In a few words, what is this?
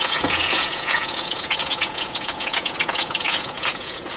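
water tap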